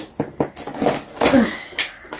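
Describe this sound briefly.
A kitchen knife slitting the packing tape along a cardboard box.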